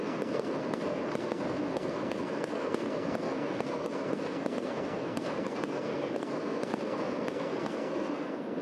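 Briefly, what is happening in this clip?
Fireworks display.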